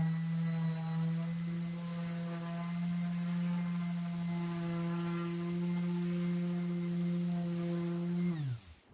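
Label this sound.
orbital sander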